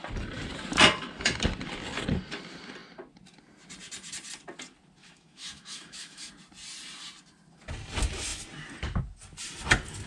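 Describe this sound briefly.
Black steel stove pipe and an adjustable elbow being handled and fitted together, with metal scraping and rubbing and irregular knocks.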